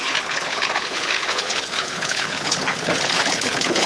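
Sprinkler water falling on a wet concrete driveway, a steady hiss with fine spatters. Near the end a high voice gives a short call that rises and then falls.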